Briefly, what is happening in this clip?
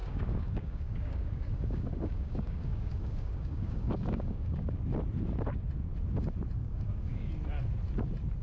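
Strong wind buffeting the microphone of a camera on a moving e-bike: a loud, constant low rumble with frequent gusty thumps.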